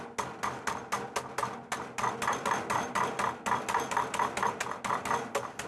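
Textured meat mallet pounding a boneless skinless chicken breast through a plastic zip bag on a wooden cutting board: rapid, steady blows, about six a second, flattening the breast to an even thickness.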